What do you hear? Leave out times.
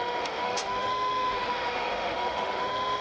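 EMD 16-cylinder turbocharged diesel of an SD40-2 locomotive running under power, with a steady high turbocharger whine, as the locomotive creeps over rerailing blocks.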